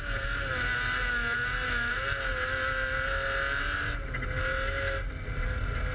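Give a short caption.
The engine of a stripped-out dirt-track race car, heard from inside its own cabin, running loud and hard, its pitch rising and falling repeatedly as the driver works the throttle.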